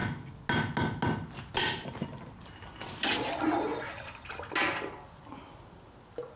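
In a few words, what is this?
hammer on anvil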